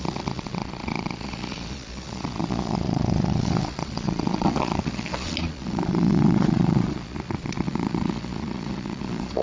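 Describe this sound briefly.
Black-and-white tuxedo cat purring, faint and low.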